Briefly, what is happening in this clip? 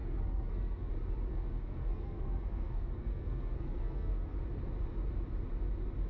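Steady low rumble of a Jeep's engine and tyres heard from inside the cabin while driving.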